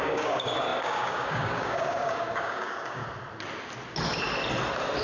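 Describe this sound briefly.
Table tennis rally: the ball clicking off the bats and the table in quick, irregular succession.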